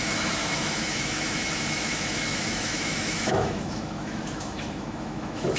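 Kitchen tap running into a glass with a steady hiss, shut off with a clunk about three and a half seconds in. Near the end, water is tipped out of the glass into the sink.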